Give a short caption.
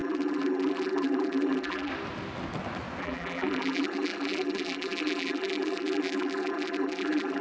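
Union Pacific 844's chime steam whistle, several tones sounding together as one chord.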